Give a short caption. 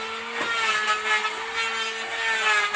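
A small engine running steadily nearby, its pitch wavering a little, with a few sharp knocks of wood or tools handled close by.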